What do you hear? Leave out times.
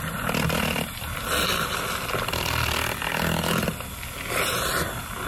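Handheld battery milk frother running in a bowl of pudding mix and protein shake: a steady low motor buzz under churning, swishing liquid that swells and fades as the whisk is moved around the bowl.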